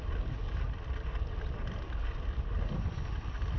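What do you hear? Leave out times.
Wind buffeting the microphone of a camera riding along on a moving bicycle: a steady low rushing that swells and dips, with a few faint ticks.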